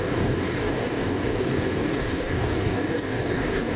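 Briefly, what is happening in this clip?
FH1100 helicopter's Allison 250 turboshaft engine starting and spooling up, heard from inside the cockpit.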